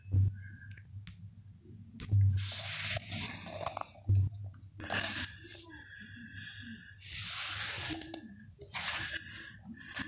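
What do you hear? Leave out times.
Breathing close to the microphone.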